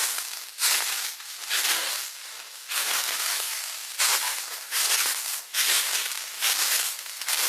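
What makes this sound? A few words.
footsteps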